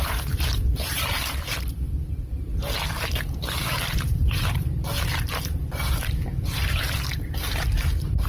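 A bare hand squeezing and kneading boneless chicken pieces through a thick yogurt-and-spice marinade in a clay bowl: wet squishing and squelching in quick repeated strokes, about two a second, with a pause about one and a half seconds in.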